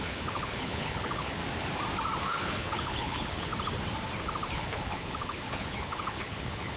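Outdoor country ambience: a bird calling over and over in short clusters of quick notes, about once a second, over a steady background hiss with a faint, thin, high-pitched whine.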